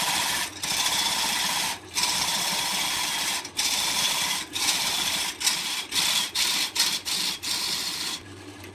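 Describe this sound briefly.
Wood lathe running while a gouge cuts into a large spinning wood blank: a steady rough cutting and scraping noise over the motor's hum, broken by frequent short dips.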